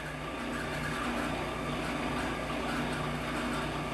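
Food processor motor running steadily, its blade spinning and grinding sunflower seeds into sunflower seed butter; the ground seeds are just starting to turn sticky as their oils come out.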